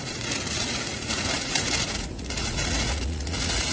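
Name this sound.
sparkler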